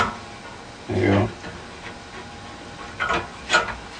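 Light clicks and taps of a motherboard being set down and shifted on a PC case's mounting standoffs as its holes are lined up, with a sharper click near the end.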